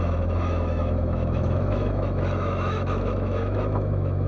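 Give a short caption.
Rock-crawler buggy's engine running under changing throttle, its pitch stepping up and down as it crawls.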